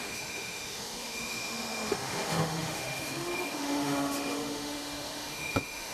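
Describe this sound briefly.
Electric car-paint polishing machine running.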